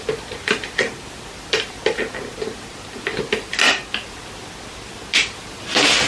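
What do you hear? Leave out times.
Wrapping paper crinkling and rustling as it is folded and creased around a cardboard box.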